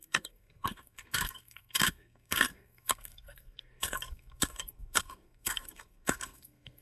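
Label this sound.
stones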